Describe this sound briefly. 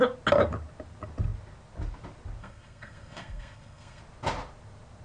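Knocks and bumps of things being handled and set down on a table.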